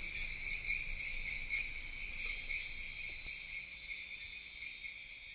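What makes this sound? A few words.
insects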